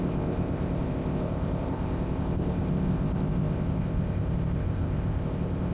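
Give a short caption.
Inside a 2004 Mercedes-Benz O500LE bus with a Volgren CR228L body, under way: the engine and drivetrain run continuously over road rumble. The engine note shifts as the bus changes speed.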